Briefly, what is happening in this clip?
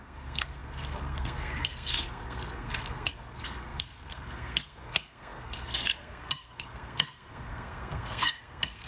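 Metal utensil stirring shredded hash browns in a glass mixing bowl, with rapid irregular clinks and scrapes against the glass and the soft rustle of the moist potato shreds. A low steady hum runs underneath.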